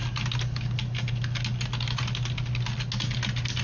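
Typing on a computer keyboard: a quick, irregular run of keystrokes entering a search query, with a steady low hum beneath.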